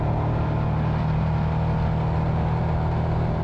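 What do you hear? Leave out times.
Royal Enfield Himalayan's 411 cc single-cylinder engine running steadily under way.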